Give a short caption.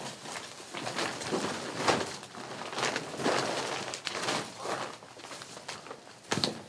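Nylon fabric of a Coleman dome tent rustling and swishing in irregular bursts as it is handled and pulled over its poles during pitching.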